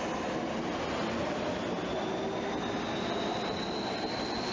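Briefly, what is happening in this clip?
Kobe Municipal Subway 6000-series electric train pulling out of an underground station, its wheels and running gear rumbling throughout.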